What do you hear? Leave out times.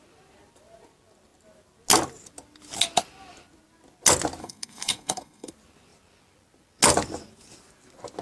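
Spring-loaded desoldering pump (solder sucker) firing against solder joints.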